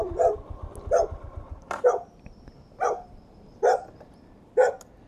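A dog barking repeatedly, short barks about once a second, at a stopped motorcycle. Under the first barks the Yamaha Lander 250's single-cylinder engine idles, then stops about one and a half seconds in.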